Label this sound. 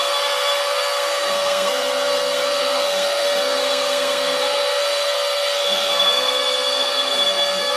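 router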